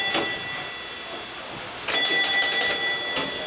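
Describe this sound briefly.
Electromechanical pinball and bingo machines running: a bell is struck several times in two bursts, ringing on between strikes, over quick mechanical clicking and clatter.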